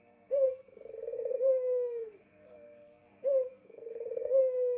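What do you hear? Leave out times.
White Barbary dove (puter) cooing.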